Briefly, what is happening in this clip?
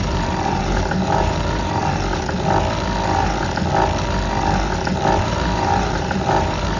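Foster Victoria vintage circular sock machine being hand-cranked continuously, its latch needles working up and down in the ribber and cylinder as it knits ribbing: a steady, evenly repeating mechanical sound.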